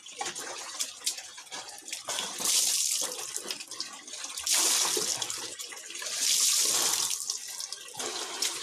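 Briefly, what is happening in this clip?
Water poured and splashed over a bathing person with a plastic dipper and by hand, splashing onto a wet concrete floor over a steady run of water.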